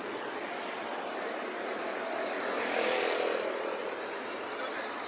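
Street noise of car engines, swelling to a peak about three seconds in and then falling away.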